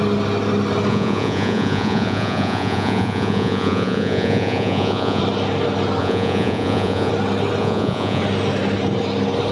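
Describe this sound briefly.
Caterpillar D6R XL crawler bulldozer running steadily under load as it moves forward, pushing brush and soil with its blade.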